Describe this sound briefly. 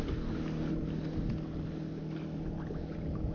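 Wind buffeting the microphone in gusts.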